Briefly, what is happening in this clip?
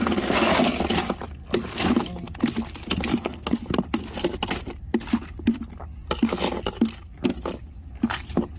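Freshly caught scad shifting and flapping against ice in a plastic cooler. A scraping rustle comes first.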